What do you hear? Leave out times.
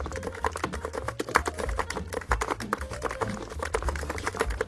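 Fast typing on a NiZ X99 Pro keyboard with electrostatic capacitive (EC) switches: a quick, continuous patter of keystrokes.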